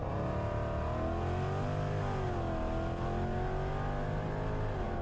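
Supercharged 5.7 Hemi V8 with long-tube headers and a cam, accelerating hard, heard from inside the car. The exhaust note climbs, dips in pitch about halfway, climbs again, then falls near the end.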